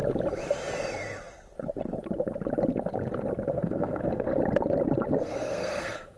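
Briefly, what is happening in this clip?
Scuba diver breathing through a regulator underwater: a short hissing inhale.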